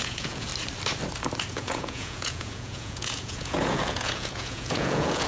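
Blocks of gym chalk crumbling and crunching under the fingers in a tray of broken chalk: many small sharp crackles, then two longer, louder crunches in the second half.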